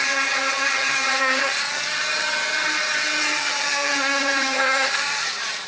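CNC router spindle running at speed with a steady high whine that dips in pitch twice, then winds down, its pitch falling as it fades near the end.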